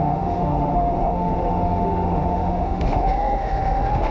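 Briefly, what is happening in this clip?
Mazda MX-5 Miata's four-cylinder engine heard from inside the open-top cockpit.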